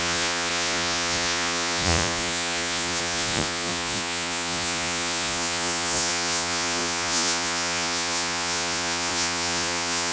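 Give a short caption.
Heavy rain falling steadily, splashing on a wet road and pavement, with a few dull knocks.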